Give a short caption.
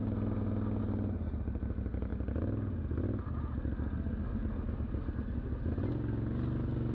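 ATV engine running under way, its pitch rising and falling as the rider speeds up and eases off.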